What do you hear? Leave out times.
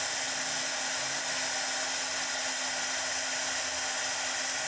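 CNC router spindle running steadily with a high whine as its small bit carves lettering into a wood panel.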